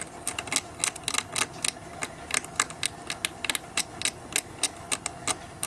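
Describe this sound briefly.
Hobby knife blade scraping and picking static grass away from the edge of model railroad track ballast.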